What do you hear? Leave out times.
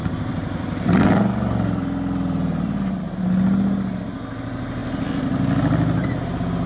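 Off-road buggy's engine revving hard in repeated bursts under heavy load as it climbs a steep muddy bank, the pitch rising and falling several times.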